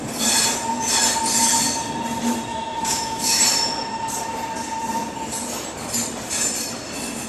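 Indian Railways express train pulling out of a station, heard from a coach doorway: continuous wheel-on-rail running noise with a steady, high wheel squeal that fades out about five seconds in, plus scattered high-pitched screeches.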